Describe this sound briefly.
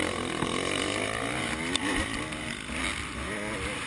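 Motocross dirt bike engine heard from the rider's helmet camera, its pitch rising and falling repeatedly as the throttle is worked through the turns, over a rush of wind noise.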